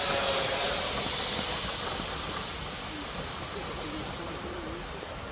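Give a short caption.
Electric ducted fan of a Funjet Ultra RC jet (a 70 mm, 11-blade impeller on a 4S battery) whining in flight.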